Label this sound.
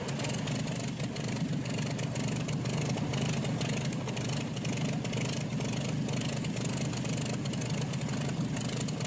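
aircraft engine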